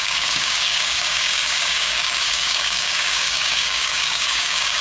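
Chicken pieces searing skin side down in hot olive oil in a Dutch oven: a steady sizzle.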